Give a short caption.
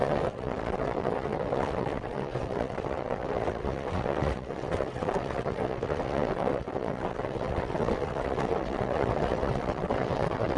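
Motorboat running at speed: wind buffeting the microphone over the steady drone of the boat's engine and the rush of water past the hull.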